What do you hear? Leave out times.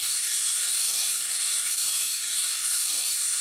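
Electric drill spinning a cylinder hone in the oiled bore of a Kohler KT17 cylinder.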